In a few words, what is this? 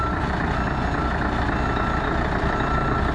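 reversing alarm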